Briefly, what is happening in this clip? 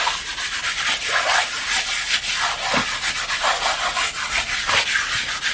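Charcoal rubbed rapidly back and forth on paper in quick scratchy strokes, laying down a mid tone.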